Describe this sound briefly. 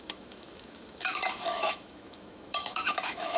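A spoon scraping and clinking inside a metal soup can as condensed cream of chicken soup is emptied into a pot of chicken and dumplings, along with stirring in the pot.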